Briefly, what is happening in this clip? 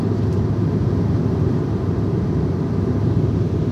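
Airliner cabin noise: a steady low drone of engines and rushing air, with a few faint steady tones above it and no change in level.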